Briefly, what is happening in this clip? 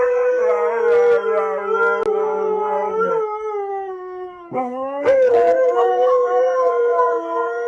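Two huskies howling together in long, held howls, a higher and a lower voice overlapping.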